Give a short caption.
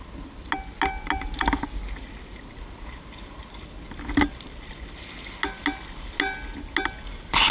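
Small boat at sea.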